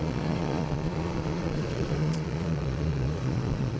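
2015 Suzuki GSX-R 600's inline-four engine running at a steady cruise under a dense rush of riding wind, its note sinking slightly towards the end as the bike eases off.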